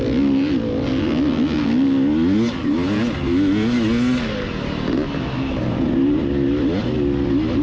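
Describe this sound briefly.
Dirt bike engine ridden hard off-road, its pitch rising and falling constantly as the throttle opens and closes.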